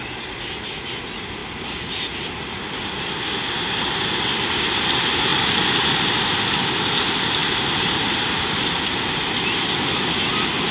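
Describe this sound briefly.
Outdoor bush ambience.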